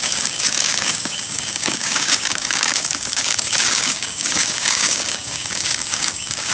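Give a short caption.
Stiff fan-palm leaves and grass rustling and crackling as they are handled and folded by hand, in irregular bursts with a few sharper snaps.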